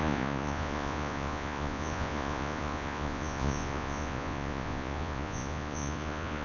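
City street ambience: a steady rumble of traffic, with a few short high bird chirps about one and a half, three and a half and five and a half seconds in.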